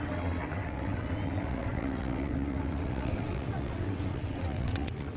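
Busy street ambience: a steady low rumble of traffic with scattered pedestrian voices in the background and a few short clicks near the end.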